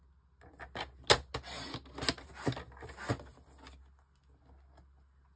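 Paper trimmer cutting cardstock: from about half a second in, a rasping slide of the blade along its track with several sharp clicks, over about three seconds, along with the card being handled on the trimmer.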